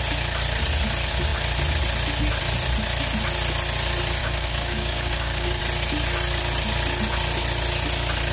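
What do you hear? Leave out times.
A machine running steadily: a constant low hum under an even hiss, with no change in pitch or level.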